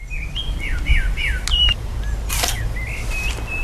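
Songbirds chirping in a quick series of short falling whistles over a low steady rumble, with a brief noisy burst a little past halfway.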